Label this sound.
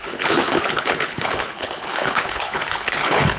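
plastic packaging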